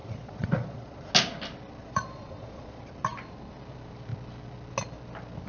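Chalice, paten and other altar vessels clinking and being set down on the altar, about five separate knocks with the loudest about a second in; two of the knocks ring briefly like struck metal or glass.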